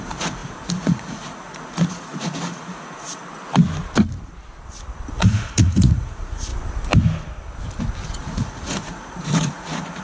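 Axe chopping into a fallen log: a series of sharp wooden knocks, the heaviest about four, five and a half and seven seconds in, with lighter blows between.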